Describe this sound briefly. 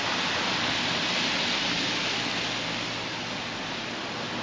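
Steady rain hiss in city streets over a low rumble of traffic and engines.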